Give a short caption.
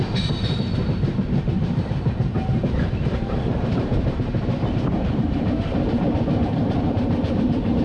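Wheels of an LHB passenger coach running over the rails at speed, a dense rumble and clatter heard through the open coach door.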